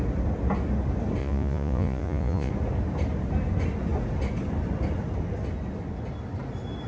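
Underground metro station ambience: a steady low rumble with a few light clicks, easing slightly about five and a half seconds in.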